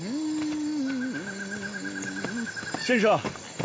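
A man's voice in long, drawn-out held notes that step down in pitch, then a short shouted call of "先生" ("sir!") about three seconds in.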